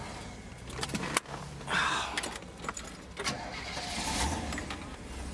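Keys jangling and clicking with handling noise, over a steady low rumble.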